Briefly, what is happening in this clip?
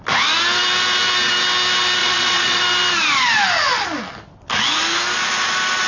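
Corded electric drill spinning a fan-motor alternator at full speed.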